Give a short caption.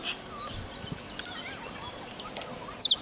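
Forest birds chirping repeatedly in short high calls.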